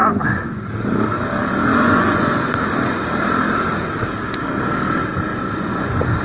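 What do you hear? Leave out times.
Can-Am ATV engine running steadily at low speed under a haze of wind and tyre noise, cut by three short, loud shouts from the riders.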